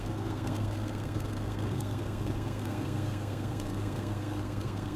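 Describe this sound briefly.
Suzuki Jimny driving at a steady pace, its engine hum and road noise heard from on board.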